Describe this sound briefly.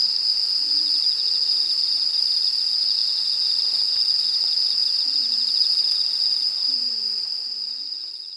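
Night insects chirping in a steady, high-pitched chorus.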